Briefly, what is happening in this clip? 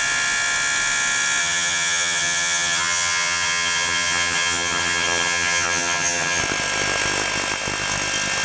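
Small electric gear pump circulating water through an ultrasonic cleaner bath with the cleaner running: a steady electric buzz made of several held tones.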